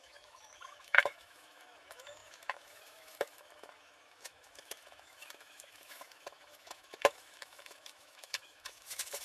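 Gloved hands handling and unwrapping a parcel wrapped in black plastic and tape: faint scattered taps and crinkles, with a sharp tap about a second in and another past the middle, then a run of crackling near the end as the wrap comes away.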